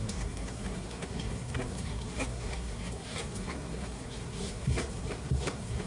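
Schnauzer puppy gnawing a raw chicken drumstick: faint, irregular clicks of teeth on meat and bone, with a few louder knocks at the start and twice about four and a half seconds in.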